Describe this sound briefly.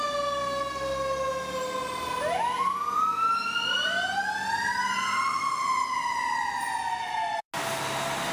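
Fire engine siren.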